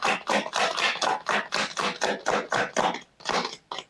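A deck of oracle cards shuffled by hand, overhand, the cards slapping and rustling about four strokes a second, slowing and stopping near the end.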